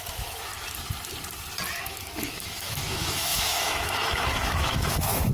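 Puris deep-frying in hot oil, sizzling steadily as a wire mesh skimmer presses them under and stirs them. A few low thumps near the end, the loudest about five seconds in.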